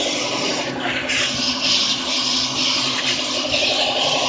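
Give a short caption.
Gravity-feed air spray gun hissing steadily as it sprays paint, with a steady low hum underneath.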